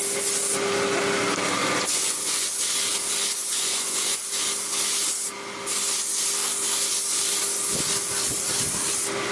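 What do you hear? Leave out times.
Compressed-air spray gun with a suction-feed cup, hissing steadily as it sprays acrylic paint onto a car body. The spray stops briefly a few times.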